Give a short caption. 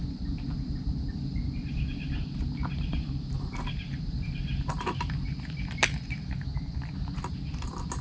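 A cat eating from a stainless steel bowl: irregular crisp crunches and clicks as it chews its food, over a steady high tone in the background.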